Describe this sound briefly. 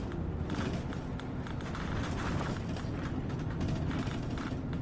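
Isuzu KC-LV380N bus's V8 diesel engine running steadily while the bus drives, heard from inside the cabin over road noise.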